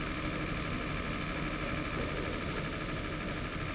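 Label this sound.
engine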